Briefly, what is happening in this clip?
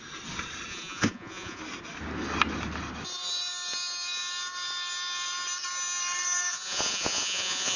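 Angle grinder with a thin cut-off disc cutting through aluminium plate.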